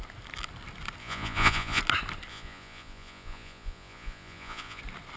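Skis running through deep powder snow with a soft steady hiss, broken by a brief cluster of knocks and scrapes about one and a half seconds in.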